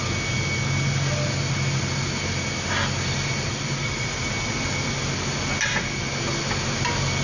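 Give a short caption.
Scattered sharp metal knocks and clanks from hand tools (pry bar and hammer work) against a car's front suspension as the lower ball joint is worked loose from the steering knuckle.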